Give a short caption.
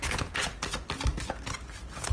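A deck of oracle cards shuffled by hand: a long run of quick, irregular clicks and rustles as the cards slide and slap together, with short pauses between bursts.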